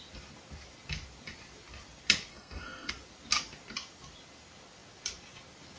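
A few faint, sharp clicks and ticks of a small screwdriver working a screw into 3D-printed plastic gun parts, the loudest about two seconds in; otherwise near silence.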